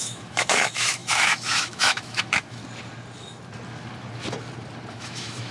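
Spatula scraping and stirring raw kale leaves in a non-stick frying pan: a quick run of about eight scrapes and rustles that stops before the halfway mark, over a steady low hum.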